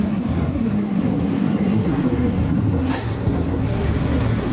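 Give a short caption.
Running sound of a KiHa 47 diesel railcar under way, heard from on board: steady diesel engine drone over wheel and rail noise.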